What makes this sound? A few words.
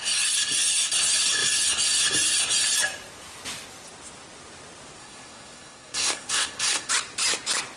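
chisel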